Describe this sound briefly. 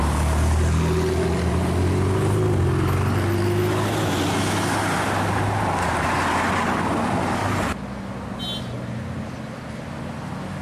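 Ferrari and other supercar engines driving in city traffic.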